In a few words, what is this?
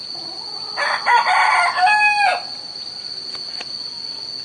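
rooster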